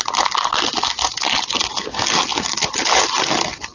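Foil wrapper of a football trading-card pack crinkling and tearing as it is ripped open by hand, a continuous run of fine crackles.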